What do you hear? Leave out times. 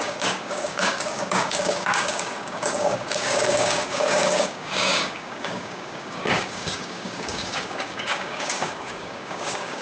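Hand work on an ASUS G73 laptop: a string of irregular sharp clicks and knocks of plastic and metal parts being handled.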